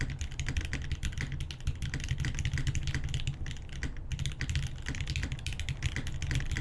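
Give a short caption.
Continuous typing on a zekk.works Jennie O-ring-mounted TKL mechanical keyboard with lubed Gateron Ink Black linear switches on an aluminum plate, under GMK keycaps.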